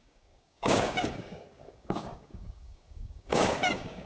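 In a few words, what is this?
firework cake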